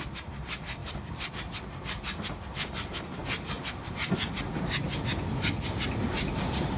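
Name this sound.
steam locomotive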